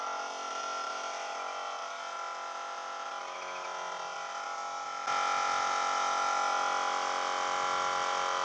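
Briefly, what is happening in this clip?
Steady motor whine of spray-polishing equipment as lacquer is sprayed onto a carved wooden swing.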